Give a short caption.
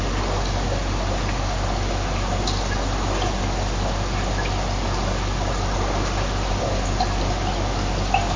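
Aquarium water trickling and dripping over a steady low hum, with a few sharp ticks.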